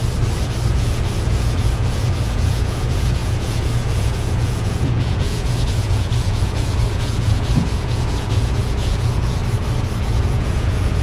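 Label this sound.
sanding block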